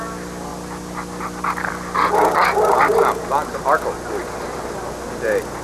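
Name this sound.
dog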